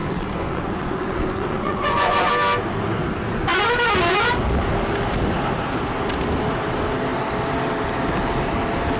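Bus engine and road noise while riding. A horn sounds twice: a steady blast about two seconds in, then a louder blast about a second later whose pitch warbles up and down.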